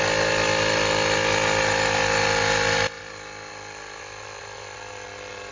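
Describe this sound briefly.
GOOLOO GT150 portable tire inflator's compressor running steadily, pumping a low car tire up toward its 32 psi preset.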